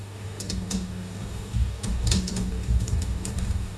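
Typing on a computer keyboard: a run of irregular keystrokes starting about half a second in, over a low steady hum.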